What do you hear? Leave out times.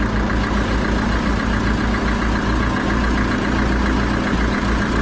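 Diesel engine of an old tracked hydraulic excavator running steadily as it digs, with a constant low throb and no revving.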